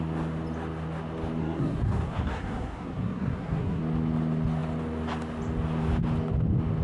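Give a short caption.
A steady low hum from a running motor.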